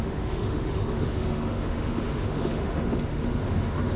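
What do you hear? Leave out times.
City street traffic noise: a steady low rumble of road vehicles.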